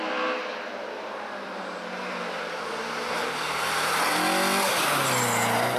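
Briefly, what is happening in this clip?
Rally car engines revving hard on an icy stage. The note climbs, drops with each gear change or lift of the throttle, and climbs again, swelling as a car comes close.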